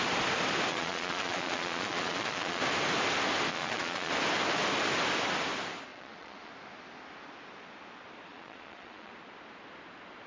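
Loud, steady rushing noise with no pitch, like wind or falling water, that cuts off abruptly about six seconds in, leaving a much quieter steady outdoor hiss.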